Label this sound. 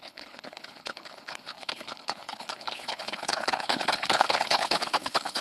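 horse hooves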